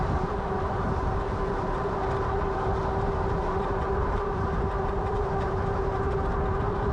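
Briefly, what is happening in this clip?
Fat-tire e-bike under way: a steady motor and tire hum over road and wind noise.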